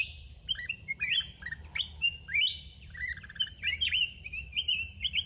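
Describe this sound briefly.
Sooty-headed bulbuls singing: a fast run of short, clear chirping notes repeated in quick phrases, from a caged decoy bird and a wild bulbul answering it.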